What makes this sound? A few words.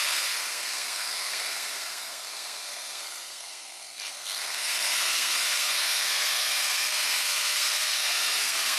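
angle grinder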